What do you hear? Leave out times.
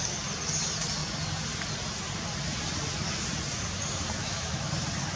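Steady low rumble of background noise with a faint hiss above it, even throughout.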